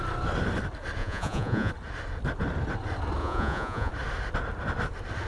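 Motorcycle engine running steadily under throttle as the bike is ridden slowly through shallow water and wet mud.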